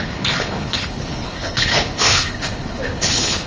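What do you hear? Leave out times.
Aerosol spray can of plastic primer sprayed in a series of short hissing bursts, about eight or nine, onto a motorcycle plastic part.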